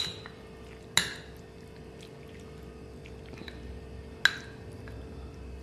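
Metal spoon mixing chicken pieces into a thick yogurt and spice marinade in a glass bowl, with three sharp clinks of the spoon against the glass: near the start, about a second in, and about four and a half seconds in.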